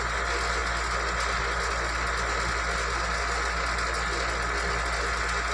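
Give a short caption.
A steady, unchanging low mechanical hum, like a motor running, with no distinct clicks or knocks.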